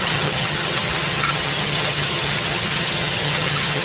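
Breaded beef cutlet sizzling steadily as it sears on a hot tabletop plate, a continuous frying hiss with a steady low hum underneath.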